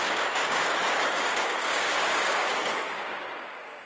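Dense, rapid string of firecrackers going off around a burning falla monument, a loud continuous crackle. About three seconds in it dies away, leaving a softer hiss.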